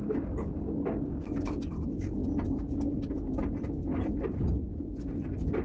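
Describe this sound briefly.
Scattered clicks and knocks of tiling work: tools, buckets and a large ceramic tile handled on a tiled floor, over a steady low rumble, with one heavier thump late on as the tile is set down.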